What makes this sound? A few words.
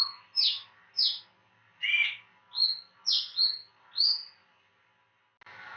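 sunbird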